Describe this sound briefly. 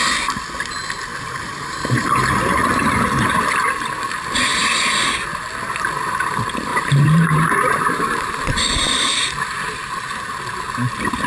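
Scuba diver breathing through a regulator.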